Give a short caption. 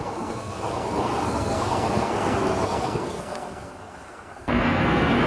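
Train running on rails, wheels clattering over the track. The sound changes abruptly several times.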